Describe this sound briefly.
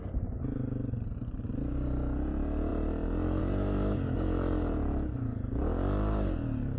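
Single-cylinder four-stroke Honda dirt bike engines running, their pitch rising and falling with the throttle.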